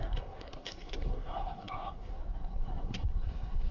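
Steady low outdoor rumble with a distant voice calling briefly about one and a half seconds in, and a few faint clicks.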